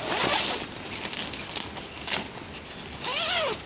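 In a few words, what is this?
zipper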